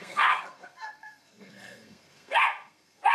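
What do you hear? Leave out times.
A puppy's short, sharp play barks, about five of them.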